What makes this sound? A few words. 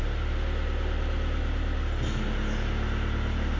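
track loader engine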